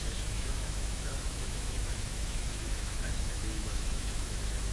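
Loud, steady hiss and static with a deep rumble underneath, nearly burying a man's voice that is only faintly heard through it.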